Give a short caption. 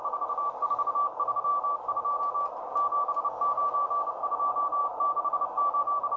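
Russian M12 number station sending Morse code, received on a Tecsun PL-330 shortwave radio in upper sideband on 13925 kHz. A single beeping tone of about 1 kHz keys on and off in dots and dashes over a steady band of static hiss. The owner thinks the radio may be slightly off frequency, which shifts the tone's pitch.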